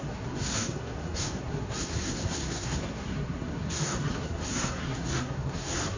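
Sharpie markers rubbing across the paper of a flip-chart pad in quick colouring strokes, about one every half second to a second, with a longer run of strokes one and a half to two and a half seconds in. The sound is faint.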